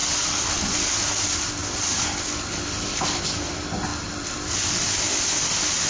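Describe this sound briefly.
Water hissing and splashing inside the drum of a Samsung WW80J5555 front-loading washing machine on a delicates wash, in repeated bursts. Two long bursts come early on.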